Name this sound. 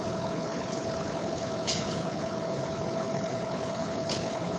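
wire stripper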